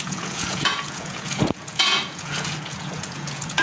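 A wooden spatula stirs vermicelli and fried cashews in a pan of boiling sugar syrup, with a bubbling sizzle and a few knocks and scrapes against the pan, the loudest about one and a half seconds in. A steady low hum runs underneath.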